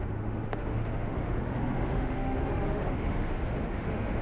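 BMW R1250R's boxer twin engine pulling under acceleration, its note climbing steadily and then breaking off about two and a half seconds in, heard from inside the rider's helmet over a deep rumble and wind rush.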